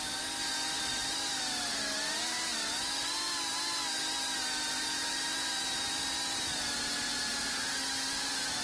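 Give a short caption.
FPV racing quadcopter's motors and propellers whining loudly as heard from its onboard camera, the pitch wavering up and down with throttle changes.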